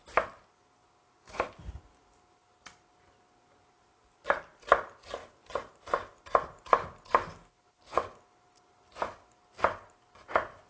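Chef's knife chopping chonggak kimchi (pickled ponytail radish) into cubes on a wooden cutting board. A few separate chops come first, then a pause of a couple of seconds. After that a quick run of chops at about three a second slows to a few spaced strokes near the end.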